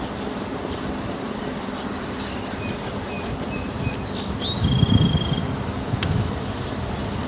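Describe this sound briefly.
Axial SCX6 1/6-scale RC rock crawler's electric motor and geared drivetrain whining as it crawls up over rocks, with several louder surges of throttle.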